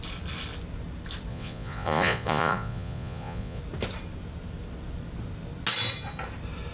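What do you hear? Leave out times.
Scattered metallic clinks and knocks from small metal parts being handled.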